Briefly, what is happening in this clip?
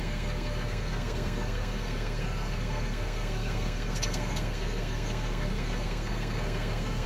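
New Holland T7040 tractor's six-cylinder diesel engine running steadily, heard from inside the cab.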